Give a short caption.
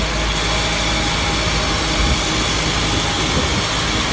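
Zetor tractor diesel engines working steadily under load, pulling a disc and seed harrow through soil.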